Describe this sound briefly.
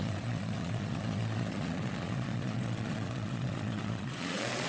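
Front-engine nostalgia dragster's V8 running steadily at a fast idle.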